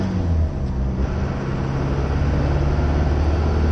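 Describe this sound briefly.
Cummins turbo-diesel engine in a Ford F-150 pulling on the road, heard inside the cab.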